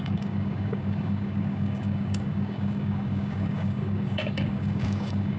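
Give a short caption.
Kitchen knife slicing a carrot held in the hand.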